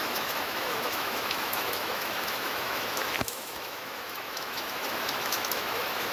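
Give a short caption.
Heavy typhoon rain falling steadily on a wet concrete yard and the thatched roof overhead.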